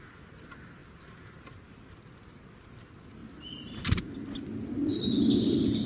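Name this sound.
birds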